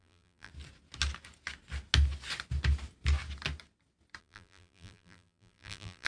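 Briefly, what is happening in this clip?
Small plastic sewing clips clicking and clattering as they are picked from a pile and snapped onto the edge of a nylon webbing strap, in several short runs of quick clicks with quiet pauses between.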